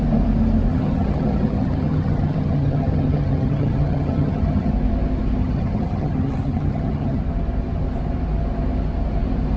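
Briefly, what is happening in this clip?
Interior noise of a Scania K280UB bus under way: the 9.3-litre five-cylinder Scania DC9 diesel and ZF EcoLife six-speed automatic drone steadily, the engine tone slowly rising and falling with speed.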